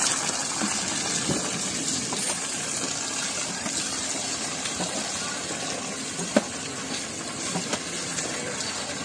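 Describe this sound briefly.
Water running and splashing steadily while an elephant is washed, with a few short sharp knocks.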